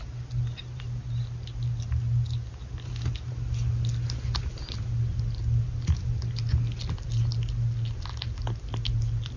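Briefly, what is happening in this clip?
Tortoiseshell kitten eating wet cat food from a bowl: quick, irregular wet smacking and chewing clicks. A steady low hum runs underneath.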